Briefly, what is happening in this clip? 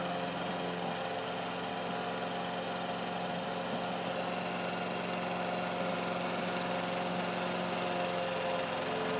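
Gasoline walk-behind rotary lawn mower engine running steadily as the mower is pushed across the grass.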